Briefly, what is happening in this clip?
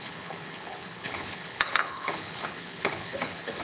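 Tomato and onion masala sizzling in oil in a stainless steel wok, with a wooden spatula stirring and scraping through it and knocking now and then against the pan.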